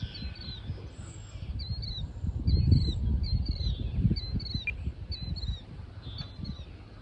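A songbird chirping over and over, short high notes about one or two a second, over an uneven low rumble that swells around the middle.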